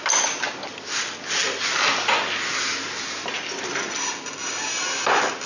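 Metal parts and tools handled at a workbench vise: a sharp metallic clink with a short ring, then rustling and small knocks, and a louder knock about five seconds in.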